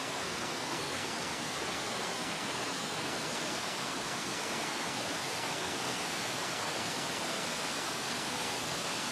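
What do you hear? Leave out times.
Waterfall: water falling and splashing in a steady, even rush, hissy and bright rather than deep.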